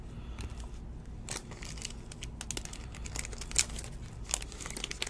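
Glossy trading cards being handled and slid off a stack, with a quick run of crisp crinkling and clicking that starts about one and a half seconds in.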